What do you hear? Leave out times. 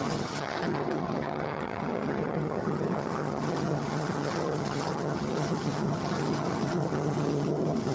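Thunderstorm: heavy rain falling steadily under long rolling thunder that swells and fades.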